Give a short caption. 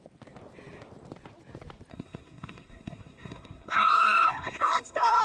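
Horses' hooves beating steadily on a dirt forest track as several horses are ridden along it. Three loud, high, wavering calls break through.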